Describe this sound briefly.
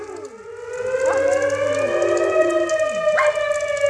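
Outdoor civil defense warning siren being tested.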